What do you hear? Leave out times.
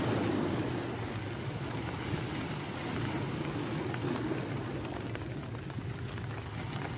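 Sea waves washing and breaking against the rocks of a breakwater, mixed with wind on the microphone.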